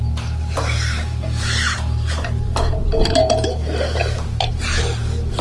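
Soft rustling and handling noises as a small metal flask and cups are passed between two people, with one sharp click a little over four and a half seconds in, over a steady low hum.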